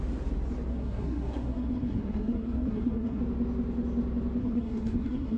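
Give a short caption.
Inside a Kravtex-Kühne Credo Econell 12 low-floor bus on the move: steady engine and road rumble.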